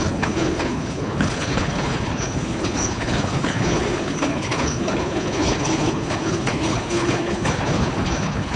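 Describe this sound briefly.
Loaded flatcars of a freight pipe train rolling steadily past, steel wheels clicking over the rail joints, with a few short high squeaks now and then.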